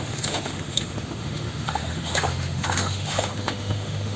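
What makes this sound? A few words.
water splashing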